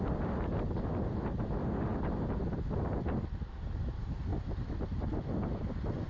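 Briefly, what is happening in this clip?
Wind rushing over the camera microphone of a moving road bike at speed: a loud, steady, buffeting roar that rises and falls a little with the gusts.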